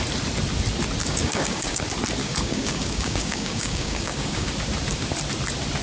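Guinea pig chewing a piece of crisp green vegetable: faint, quick crunching clicks, thickest in the first half and thinning out later.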